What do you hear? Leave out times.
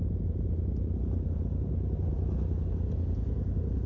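Polaris RZR side-by-side engine idling while parked, a loud steady drone with a few light clicks.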